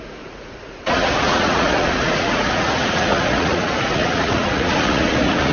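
A river in spate rushing over rocks: steady white-water noise, fairly quiet at first, then suddenly much louder and closer about half a second in.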